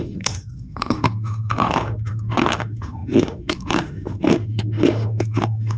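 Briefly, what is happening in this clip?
Crunching and chewing as a person bites pieces off a hard, chalky white bar and chews them: many sharp, dry crunches.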